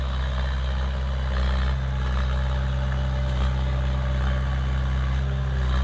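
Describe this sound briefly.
Diesel engine of a small Komatsu D20A crawler bulldozer running steadily as it pushes soil, with a few brief clanks from the machine.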